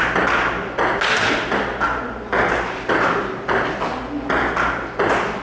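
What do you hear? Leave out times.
Table tennis rally.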